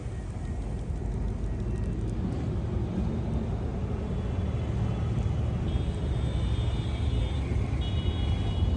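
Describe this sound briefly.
Road traffic running steadily.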